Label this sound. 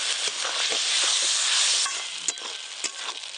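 frying pan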